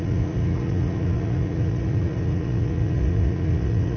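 Steady low electrical hum, even throughout, with no rustling or squeaks above it.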